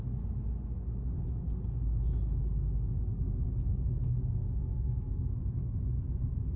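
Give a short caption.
Steady low rumble of a car's engine and tyres heard from inside the cabin while driving in town traffic.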